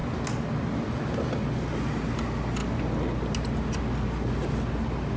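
A few sharp, light clicks and taps from hands handling cables and connectors on an open CMD HD40 drive case, over a steady low hum.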